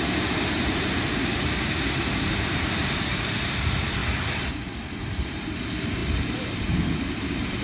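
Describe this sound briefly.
GWR 5101 class 'Large Prairie' tank locomotive No. 4110 getting under way.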